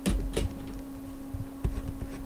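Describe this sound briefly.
Light, scattered clicks and taps from working a computer's pen or mouse.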